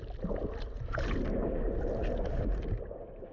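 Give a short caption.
Shallow ocean water heard muffled through an underwater camera: a steady low rumble of moving water.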